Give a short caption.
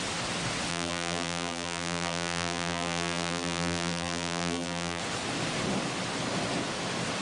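Heavy rain falling steadily in a downpour.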